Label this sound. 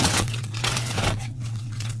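packaging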